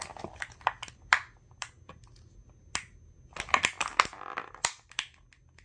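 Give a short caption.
Thin clear plastic packaging crinkling and crackling in irregular short bursts with sharp clicks, as hands pull it open around a plastic Beyblade part.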